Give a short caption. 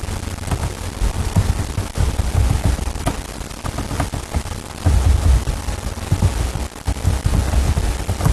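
Computer keyboard being typed on, picked up by a desk microphone: irregular key clicks over low thuds and rumble, in spurts with short pauses.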